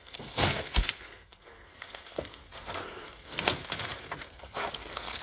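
Footsteps crunching through dry leaf litter and twigs: a few irregular steps with rustling between them.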